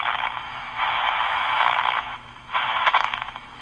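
Hiss and static from the speaker of an R-2322/G military HF SSB receiver during its power-on self-test. The noise is confined to a narrow voice-audio band and drops out briefly about halfway through and again near the end.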